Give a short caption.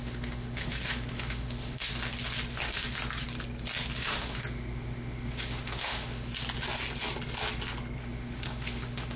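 Foil wrapper of a Topps football card pack crinkling and tearing as it is ripped open, in bursts of crackling with short pauses between.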